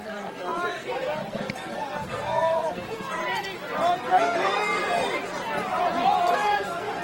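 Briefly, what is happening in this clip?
Many overlapping voices on and beside a lacrosse field: players and the bench calling out and shouting during play, with crowd chatter behind.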